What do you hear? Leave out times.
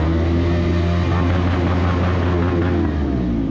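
Motorcycle engine breathing through a Yoshimura R77 full-system aftermarket exhaust.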